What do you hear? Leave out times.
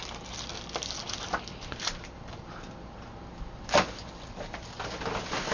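Foil-wrapped trading-card packs being pulled out of a cardboard hobby box and stacked, with the wrappers crinkling and rustling.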